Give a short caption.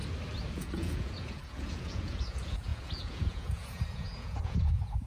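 Footsteps on a wet metal footbridge with steel mesh grating: irregular low thuds and knocks with a few sharper clicks.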